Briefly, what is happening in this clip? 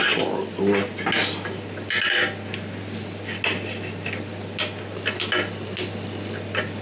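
Irregular clinks and knocks of metal being handled.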